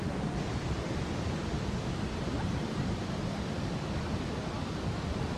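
Horseshoe Falls at Niagara Falls: a steady, unbroken rush of falling water, heaviest in the low end.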